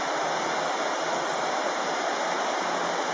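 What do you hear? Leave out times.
Steady rush of water from a mountain waterfall and rocky stream.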